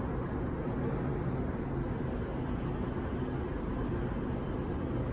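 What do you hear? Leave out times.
Steady running noise inside the carriage of an MTR West Rail Line electric train under way, with a constant low hum under it.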